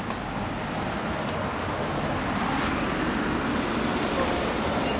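2009 Harley-Davidson Sportster 1200L's air-cooled V-twin engine idling steadily, with a steady high-pitched insect trill alongside.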